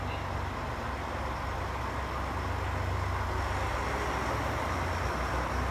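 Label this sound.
diesel train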